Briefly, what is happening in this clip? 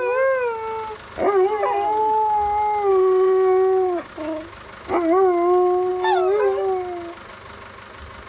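Alaskan malamutes howling, set off by an ice cream van.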